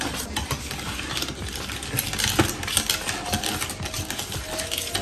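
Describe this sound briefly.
Wooden spoon stirring and beating a mixture in a plastic mixing bowl: repeated irregular knocks and scrapes against the bowl.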